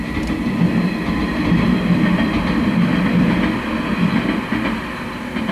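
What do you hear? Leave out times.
A train passing on the Sanyo Line, its wheels running over the rails.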